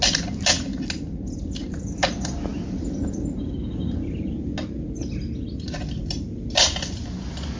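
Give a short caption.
Manual chain block being hauled to tighten a chain-and-cable pull on a tree stump.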